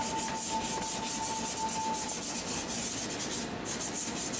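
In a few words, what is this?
pastel stick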